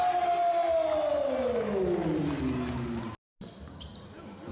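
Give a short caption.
Basketball game sound in a hall: the ball bouncing on the hardwood court and voices of players and spectators.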